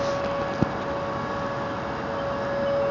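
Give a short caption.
Outdoor tornado warning siren holding one steady tone that swells and fades slowly, over gusting storm wind.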